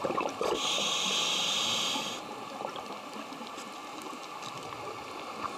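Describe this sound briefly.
Underwater sound through a camera housing.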